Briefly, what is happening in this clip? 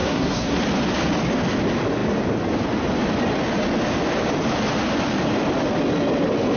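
Freight train of autorack cars rolling past at steady speed: continuous rumble and clickety-clack of steel wheels on rail, with a few brief high wheel squeals.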